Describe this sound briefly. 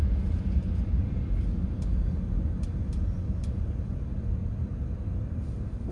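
Cabin sound of a 1999 Ford Taurus pulling away from a standstill.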